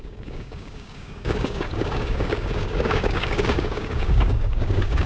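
Tyres of an NS Bikes RAG+ 2 gravel bike crunching and rattling over a loose, rocky track, heard from a camera mounted on the bike, with heavy wind buffeting the microphone. The crackle of stones sets in about one and a half seconds in and grows louder towards the end.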